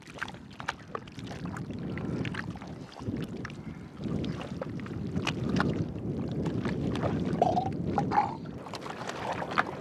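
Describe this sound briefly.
Wet mud squelching and sucking in irregular bursts of small pops as a person crawls and kneels through soft tidal mud, over a steady rumble of wind on the microphone.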